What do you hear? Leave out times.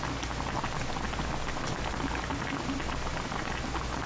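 Beef-tripe hot pot (sogopchang jeongol) bubbling at a boil on a tabletop burner: a steady dense patter of small pops.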